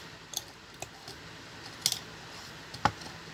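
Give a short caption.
Scattered sharp plastic clicks and taps as a toy car transporter's plastic trailer and a small 1:72 scale toy car are handled and fitted onto its decks.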